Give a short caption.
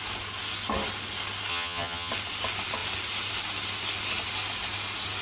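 Minced turkey sizzling as it fries in fat in a nonstick pan.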